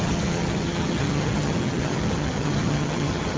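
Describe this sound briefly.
Ocean surf breaking and washing up the sand in a steady rush, with wind buffeting the microphone.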